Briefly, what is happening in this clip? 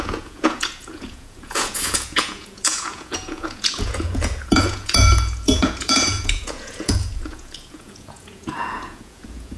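Metal spoon and fork clinking and scraping against a ceramic soup bowl during eating.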